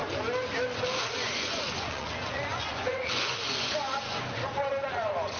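Drag cars' engines idling at the starting line, a steady low rumble, with people's voices over it.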